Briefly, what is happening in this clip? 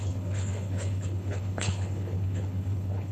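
Close-up eating sounds: fingers mixing rice on a steel plate.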